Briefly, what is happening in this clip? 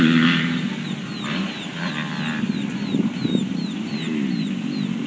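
Indistinct voices talking in the background, louder in a few stretches.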